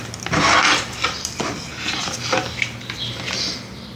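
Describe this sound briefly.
Handling noise on a workbench as a reel of solder wire is picked up and handled.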